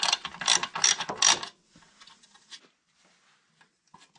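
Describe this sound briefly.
Hand socket ratchet clicking in several spells of rapid ratcheting as nuts are run off the studs of a Honda EB 6500 generator's air-cleaner housing, with clinks of the socket on metal.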